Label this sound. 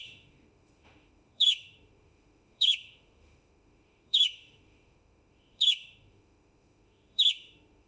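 budgie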